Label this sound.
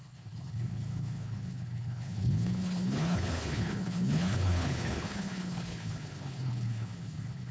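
car engine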